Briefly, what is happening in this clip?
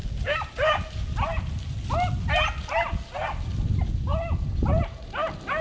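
Beagles baying on a rabbit's trail.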